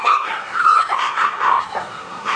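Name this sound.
dog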